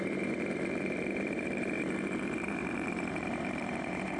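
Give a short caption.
The twin engines of a Hangar 9 B-25 Mitchell model warbird run steadily during a taxi test.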